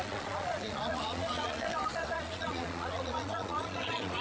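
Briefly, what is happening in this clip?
Men's voices in a loud street exchange.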